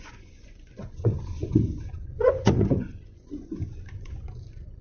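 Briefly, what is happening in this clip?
Raindrops ticking on a car's windshield and roof, heard from inside the cabin over the low rumble of the car moving slowly.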